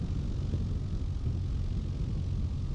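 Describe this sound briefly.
Cessna 170B's engine and propeller droning steadily on a ski landing approach and touchdown on snow, heard from outside the aircraft with heavy wind rush.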